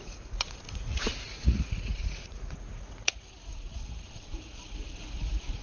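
Scattered knocks and clicks: a low thump about two seconds in is the loudest, and a single sharp click follows a little after three seconds.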